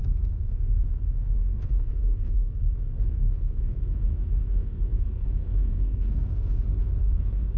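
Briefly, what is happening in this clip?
A car driving, with a steady low rumble of engine and road noise.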